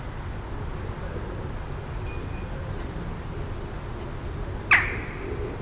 Pastorijstraat, Buggenhout, België - Parkje
[Zoom H4n Pro] Small, quiet park in the center of Buggenhout.
Buggenhout, Belgium